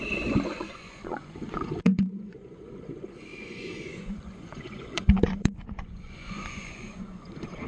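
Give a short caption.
Scuba diver breathing underwater through a regulator.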